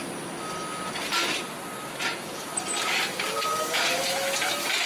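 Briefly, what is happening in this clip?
Stand-up electric forklift manoeuvring: its reversing alarm gives a steady high beep at an even pace over the rising and falling whine of its drive motor. There are a few sharp clanks.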